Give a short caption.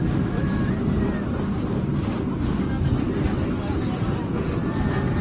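Steady low rumble of a San Francisco cable car running along its track, heard on board, with passengers talking over it.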